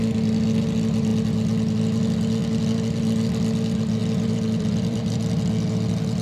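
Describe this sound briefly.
Porsche 991.2 GT3 R's racing engine idling steadily.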